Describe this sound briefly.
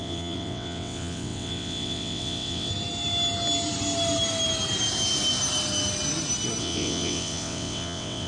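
70 mm electric ducted fan of a radio-controlled MiG-15 model jet in flight.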